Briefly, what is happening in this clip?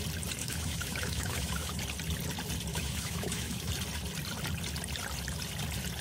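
Water trickling steadily, with a low rumble underneath.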